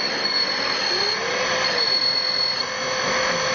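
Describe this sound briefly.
Small electric motors and gearboxes of a radio-controlled model wheel loader whining as it drives through gravel, with a steady high whine and a lower motor tone that rises and falls in pitch several times as the throttle changes.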